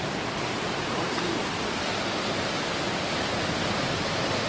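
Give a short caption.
Steady rushing of fast river water.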